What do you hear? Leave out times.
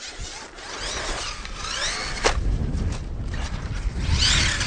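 Arrma Kraton EXB 1/8-scale RC truck on 6S running hard, its brushless motor and drivetrain whining as the throttle revs it up and down over and over.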